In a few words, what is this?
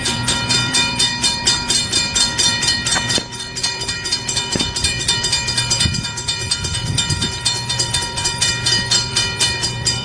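crossing bell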